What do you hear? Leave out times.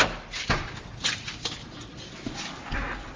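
Thumb-latch handleset of a wooden front door clicking as it is pressed and the door opened.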